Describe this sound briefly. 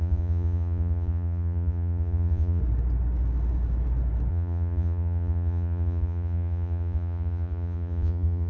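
Steady low rumble inside a car cabin as a strong dust storm buffets the car, with its depth shifting a few times.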